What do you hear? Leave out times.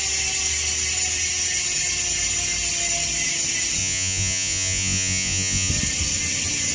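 Race Face Vault rear hub freewheeling as the wheel spins, its 120-engagement-point XD freehub giving a steady, fast, high-pitched buzz of pawl clicks.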